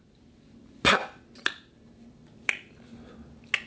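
Four sharp finger snaps, spaced roughly a second apart, the first the loudest.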